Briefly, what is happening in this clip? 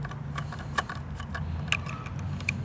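Small irregular clicks and scrapes of a 1:34 scale diecast garbage truck's cart tipper and a miniature plastic trash cart being worked by hand, over a steady low hum.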